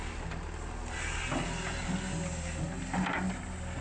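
Tracked hydraulic excavator's diesel engine running steadily as it dredges a muddy ditch, with a single short knock about three seconds in.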